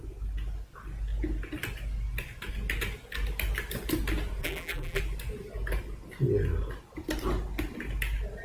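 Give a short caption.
Computer keyboard typing: irregular, quick key clicks with short pauses, over a steady low hum.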